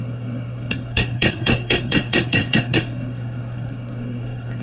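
Small ball-peen hammer tapping a socket used as a driver, seating a needle bearing in the bore of a Wheel Horse 8-speed transaxle case. About nine quick metal-on-metal taps, roughly four a second, between about one and three seconds in.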